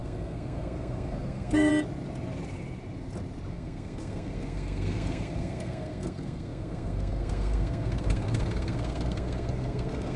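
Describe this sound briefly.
Road noise heard inside a moving car: a steady low rumble of engine and tyres.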